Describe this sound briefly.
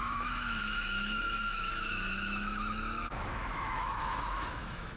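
BMW E46 drifting: a long, loud tire squeal with the engine running underneath.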